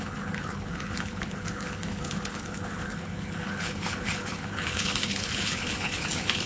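Adai batter frying with a faint sizzle on a hot griddle while a steel ladle spreads and pats it, giving light scrapes and taps. The sizzle grows louder about four and a half seconds in.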